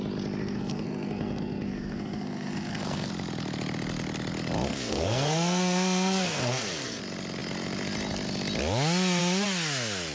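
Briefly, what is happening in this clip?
Stihl MS 200T two-stroke top-handle chainsaw revving in short rising-and-falling bursts.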